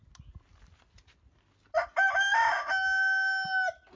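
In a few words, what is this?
rooster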